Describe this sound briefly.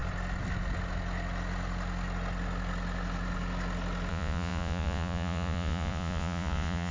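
John Deere tractor's diesel engine running steadily under load as it pulls a potato digger, growing louder as it comes closer.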